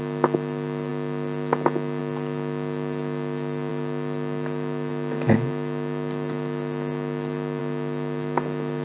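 Steady electrical hum made of several even tones in the recording, with a few short sharp clicks scattered through it: computer mouse clicks and keystrokes while code is edited.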